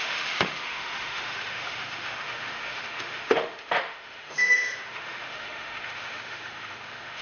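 Beef broth sizzling and bubbling in a hot frying pan of mushrooms; the hiss fades slowly. A few sharp clinks of a utensil against the pan come about halfway through, one with a brief ring.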